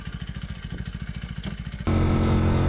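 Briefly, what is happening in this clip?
Motorcycles riding.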